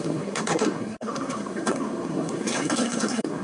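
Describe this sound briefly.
Liquid sloshing and splashing in a steel cooking pot of sambhar, with a few sharp metal clinks of vessel and ladle; boiled drumstick pieces are added to the pot.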